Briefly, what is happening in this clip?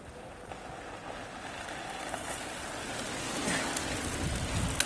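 Mountain bikes riding past on a sandy, gravelly forest trail, their knobby tyres crunching over grit and leaves.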